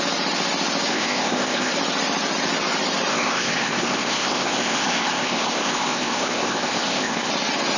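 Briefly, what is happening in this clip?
Homemade table circular saw, belt-driven by a single-cylinder dompeng diesel engine, ripping a large wooden beam.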